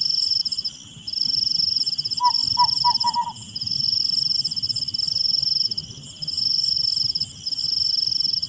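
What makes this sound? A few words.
insects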